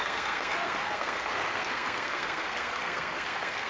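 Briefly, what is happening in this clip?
Concert audience applauding, starting suddenly and holding steady.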